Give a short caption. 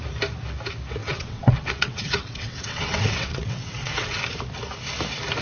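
Powdery freezer-frost ice coated in matcha powder, crunching and crumbling in a steady run of small crackles as gloved hands squeeze and break the chunks and it is chewed.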